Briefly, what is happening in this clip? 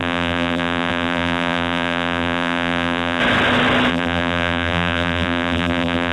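Hillman Imp race car's rear-mounted four-cylinder engine running hard under racing load, heard loud from inside the cabin.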